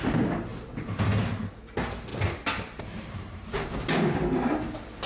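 Close handling noise: cloth brushing and rubbing on the microphone, with a string of irregular sharp knocks and clicks.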